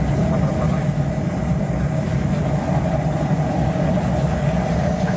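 Machinery running with a steady, even drone.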